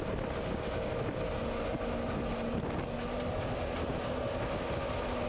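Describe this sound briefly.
Jet boat engine running steadily at speed under the rush of river water and wind, its pitch shifting slightly a few times.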